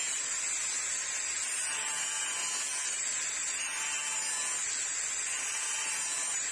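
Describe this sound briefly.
Electric hand angle grinder running steadily with its disc ground along the edge of a steel brush-cutter blade, sharpening the blunt cutting edge: a constant high motor whine over a grinding rasp.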